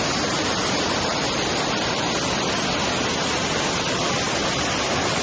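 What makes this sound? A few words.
river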